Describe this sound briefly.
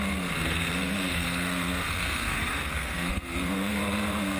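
Honda CRF250R's single-cylinder four-stroke engine being ridden hard, revs rising and falling again and again with throttle and gear changes, under a steady rushing hiss.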